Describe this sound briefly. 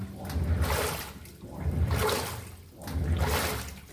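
Panasonic 6.5 kg top-loading washing machine churning its tub of water, with a motor hum under the sloshing.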